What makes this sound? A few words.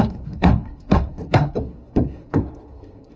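pounding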